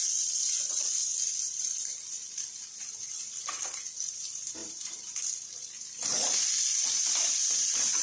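Rice sizzling in a hot pan with a metal spoon stirring it: quieter at first, while coconut oil is poured in from a bottle, then louder scraping and hissing of the stirring from about six seconds in.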